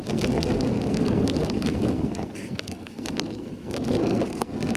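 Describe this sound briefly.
Wind buffeting the microphone: a low rush that swells and dips in gusts.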